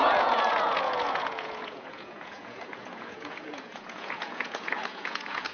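Crowd of spectators cheering, a sudden burst of many voices together that falls in pitch and dies away over about two seconds, followed by scattered clapping.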